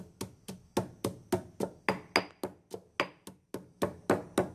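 Stone pestle pounding galangal in a granite mortar: steady, sharp knocks of stone on stone through the food, about three strokes a second.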